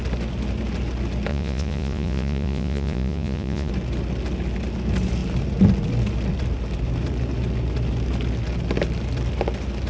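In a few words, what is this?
rain on car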